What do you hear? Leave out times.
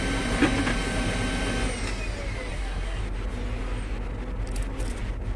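Ricoh SP 210SU laser multifunction printer warming up after power-on.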